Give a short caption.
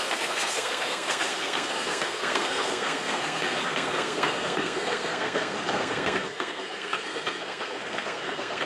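Two SE&CR steam tank engines, H class No. 263 leading, passing at speed with steam hiss and exhaust.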